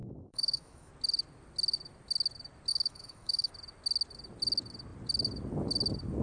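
Cricket chirping in a steady rhythm, about two short high-pitched chirps a second, starting about half a second in. A low rushing noise builds underneath near the end.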